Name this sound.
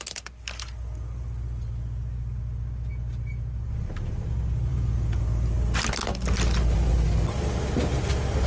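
plastic crushing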